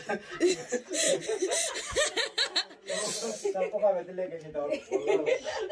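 People's voices talking and chuckling, with a short hiss about two and a half seconds in.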